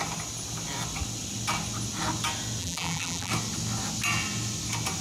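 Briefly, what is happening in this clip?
Scattered light clicks and taps of hand work with tools and nuts on a small engine, about ten in all at uneven intervals.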